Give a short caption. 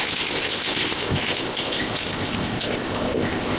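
Cumin seeds and curry leaves sizzling and crackling in hot fat in a small tadka (tempering) pan over a gas flame.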